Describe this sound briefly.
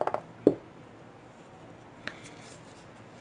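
A few scattered light taps and clicks as small screw-top paint-jar lids are set down and the jars are handled on a cloth-covered table.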